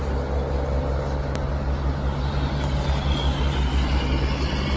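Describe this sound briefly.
New Jersey Transit diesel-hauled commuter train pulling out, its locomotive engine running with a steady low drone as the double-deck passenger cars roll past on the rails.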